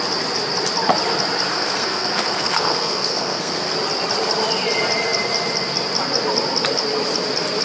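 A steady, high, finely pulsing insect drone from the forest, with a brief cut to dead silence just after the start. A few faint clicks and one short falling whistle sound over it.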